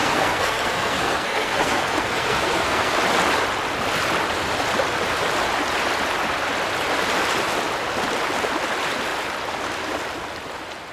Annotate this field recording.
Seasounds from beach. Rode NT4. (Slight clipping and wind noise)